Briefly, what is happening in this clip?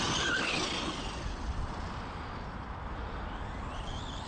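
FTX Ramraider brushless RC monster truck driving on grass, its electric motor and drivetrain whining.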